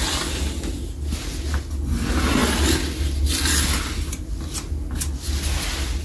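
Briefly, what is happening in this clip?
A red pencil scratching numbers onto cardboard templates while the cardboard pieces are slid and rubbed across a board, in short, irregular strokes over a faint steady low hum.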